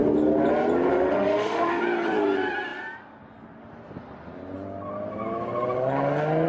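Muscle car engines revving hard as the cars accelerate past, one after another: the first loud and wavering in pitch for about three and a half seconds, then dropping away, and a second engine rising in pitch and getting louder from about four and a half seconds in.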